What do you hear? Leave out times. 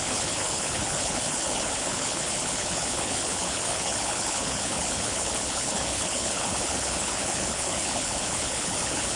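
Small waterfall, two thin streams of water falling over a rock face and splashing into a shallow pool: a steady, even rush of falling water that does not change.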